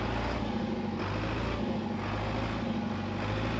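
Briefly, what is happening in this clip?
Vintage compact tractor's engine running steadily under way, its pitch rising and falling slightly now and then.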